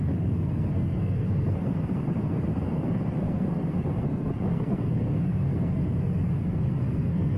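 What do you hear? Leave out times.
Motorcycle engine running steadily under way, its low hum shifting slightly in pitch, with wind rushing over the microphone.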